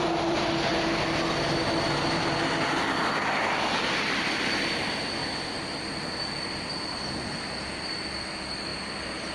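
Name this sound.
jet engine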